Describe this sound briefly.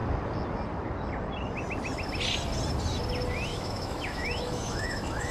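Forest nature ambience: birds chirping in short repeated calls over a steady rushing noise, with a steady high-pitched drone.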